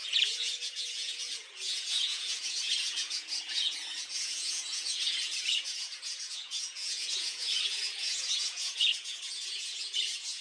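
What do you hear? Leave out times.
Budgerigar warbling: a continuous fast, scratchy chatter of clicks and squeaks with no pauses.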